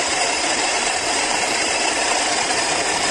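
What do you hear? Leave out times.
Bench-mounted electric motor with a small buffing wheel running steadily while airbrush parts are pressed against the wheel for polishing.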